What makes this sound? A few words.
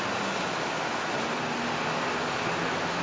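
train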